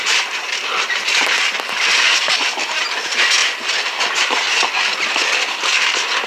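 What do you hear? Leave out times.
Trampoline rattling and creaking under bouncing, scuffling feet, with scattered knocks and the thud of boxing gloves, over a steady rushing noise.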